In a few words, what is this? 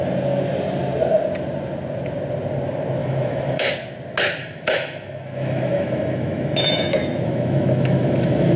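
hammer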